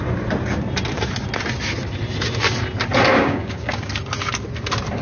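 Light clicks and knocks of utensils and handling at a street food stall, over a steady background hum. A brief louder rushing noise comes about three seconds in.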